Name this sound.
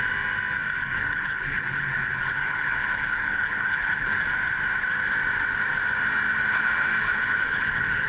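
race car engine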